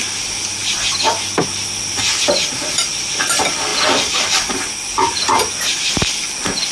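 Fork and cutlery clinking and scraping on a plate as someone eats: a scatter of light, irregular clinks, the sharpest about a second in.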